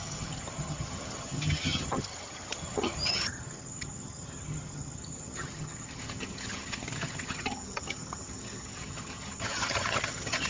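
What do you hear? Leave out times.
Puris deep-frying in hot oil with a steady sizzle, and frequent short clinks and knocks of a metal utensil against the pan.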